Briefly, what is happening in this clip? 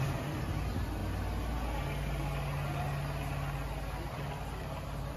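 Ride truck's engine running as the truck drives along, heard from its open passenger bed.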